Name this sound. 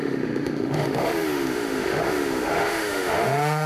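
chainsaw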